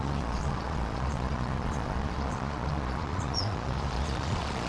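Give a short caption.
Steady low outdoor rumble, with a few faint high chirps, like birds, over it.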